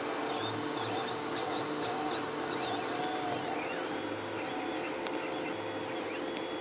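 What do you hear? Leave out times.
Mendel Max 2.0 3D printer's stepper motors whining as it prints.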